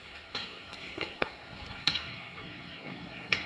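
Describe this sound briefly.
Distant freight train rolling past.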